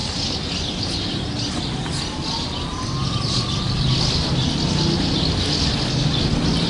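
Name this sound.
birds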